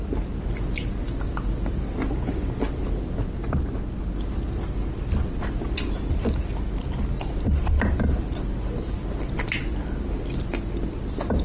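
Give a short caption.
Chewing and biting of puri with mutton curry eaten by hand: wet mouth sounds under scattered sharp smacks and clicks.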